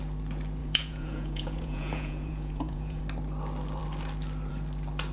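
Wet eating sounds of fufu and soup eaten by hand: a few scattered short clicks and smacks of mouth and fingers, the sharpest a little over half a second in, over a steady low hum.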